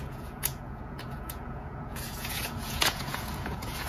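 Canadian polymer banknotes being counted and flipped by hand, giving crisp plastic rustles and a few sharp snaps, the loudest about three seconds in.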